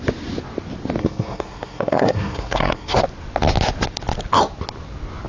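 A baby's short noises: brief vocal sounds broken up by sharp clicks, with a quick run of clicks about three and a half to four and a half seconds in.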